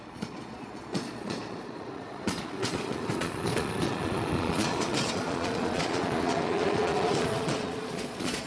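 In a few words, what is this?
train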